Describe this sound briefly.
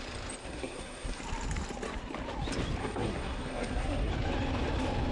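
Mountain bike riding down a rocky dirt singletrack, heard from a chest-mounted camera: tyres running over dirt and stones, with a scattering of sharp knocks and rattles from the bike over bumps.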